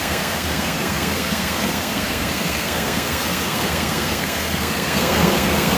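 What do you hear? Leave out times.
Steady, even rushing noise with no knocks or chopping strokes in it.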